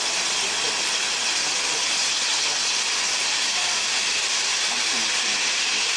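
Steam locomotive approaching with its cylinder drain cocks open: a steady hiss of escaping steam that grows gradually louder.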